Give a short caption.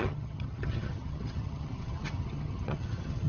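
Gravel roof chippings and broken insulation scooped with a plastic dustpan and tipped into a plastic bin: scraping and scattered clicks of stones.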